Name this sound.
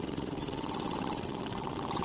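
diesel engine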